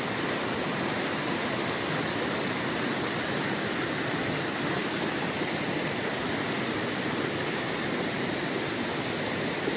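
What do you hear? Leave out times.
Steady rush of running water, an even unbroken noise.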